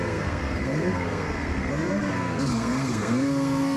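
Snowmobile engine revving up and down in quick repeated waves under a rider's throttle, then holding a steady pitch for the last second.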